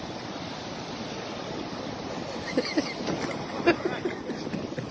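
Steady wind on the microphone mixed with sea waves washing at an icy shoreline, with a few brief, faint voices about three seconds in.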